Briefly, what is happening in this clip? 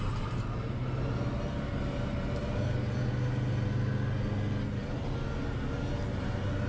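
Valtra N 121 tractor engine running steadily under load while mowing, heard from inside the cab, with the front mower running.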